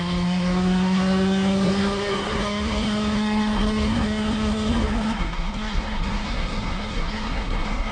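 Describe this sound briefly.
BMW S1000XR's inline-four engine and exhaust running at highway speed, about 100 km/h, recorded on the moving bike. The engine note holds steady at times and rises under acceleration.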